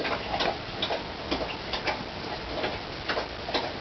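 Puppy lapping water from the bottom of a bathtub: a faint run of small, irregular wet clicks.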